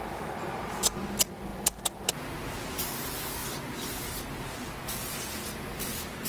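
Aerosol cleaner sprayed through a straw nozzle onto a clutch pressure plate in a series of short hissing bursts, cleaning its surface. A few sharp clicks come before the spraying starts.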